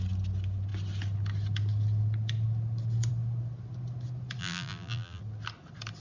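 Stacked sheets of origami paper rustling and crackling in short, scattered bits as a corner is lined up and a crease is pressed down by hand, over a steady low hum.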